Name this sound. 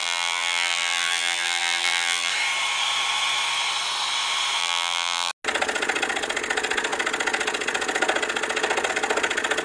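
scroll saw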